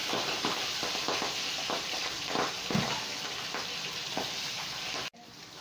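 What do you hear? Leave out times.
Whole catfish deep-frying in hot oil in a wok.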